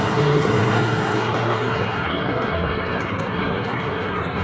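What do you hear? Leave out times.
Steady rushing outdoor noise.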